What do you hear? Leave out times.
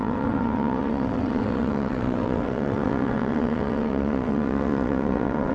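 Automatic motor scooter engine running at a steady cruising speed, heard from the rider's seat.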